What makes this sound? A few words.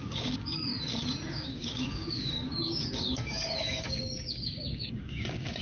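birds, sizzling batter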